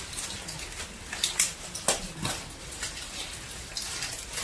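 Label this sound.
wreath rustling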